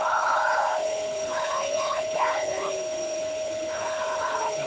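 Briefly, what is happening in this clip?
Vacuum cleaner running steadily with a constant whine, its hose nozzle used on a child's hair.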